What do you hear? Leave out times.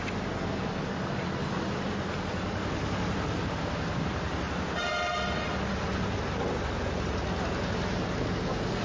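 Steady road-traffic background noise.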